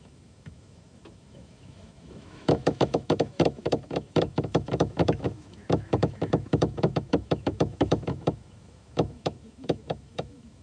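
A run of sharp, close tapping or knocking, about three to four taps a second, starting about two and a half seconds in with a couple of short breaks and stopping near the end.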